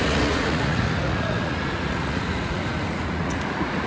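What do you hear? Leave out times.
Cars passing on the road.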